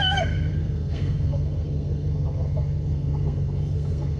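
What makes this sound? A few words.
rooster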